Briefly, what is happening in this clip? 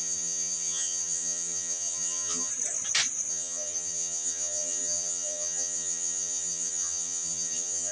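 Steady high-pitched chirring of crickets.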